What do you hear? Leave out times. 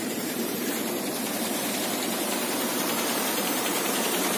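Paddy cleaner (threshing machine) running steadily under load as paddy straw is fed up its slatted conveyor, giving an even, loud mechanical noise.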